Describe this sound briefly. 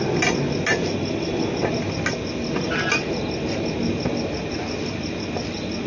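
An insect chirping steadily with a rapid, even pulse, over the soft sounds of fingers mixing rice on a steel plate.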